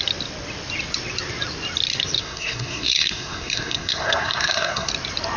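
Garganey ducks calling: a string of short, high calls, the loudest about two and three seconds in, joined by lower-pitched calls a little after four seconds.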